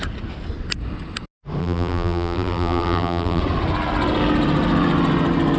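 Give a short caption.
Wind noise on the microphone with a few sharp clicks.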